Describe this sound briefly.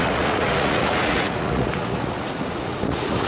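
Jeep Grand Cherokee WJ's 4.7 V8 engine driving through mud.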